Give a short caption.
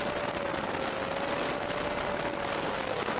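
Volkswagen-engined dune buggy driving at a steady cruise, engine running under a constant even noise of road and wind.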